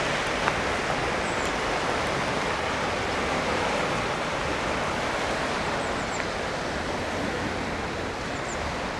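Steady rushing of the River Stour in flood: fast, high water flowing past the bank as an even, continuous noise that eases slightly near the end.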